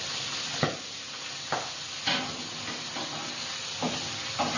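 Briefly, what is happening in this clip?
Hot oil sizzling in a wok while a metal spatula stirs the food, with several sharp scrapes and clinks of the spatula against the pan.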